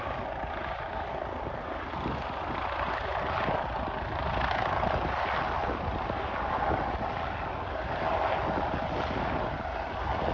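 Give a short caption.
Bell 429 twin-turbine helicopter hovering low, with continuous rotor and turbine noise.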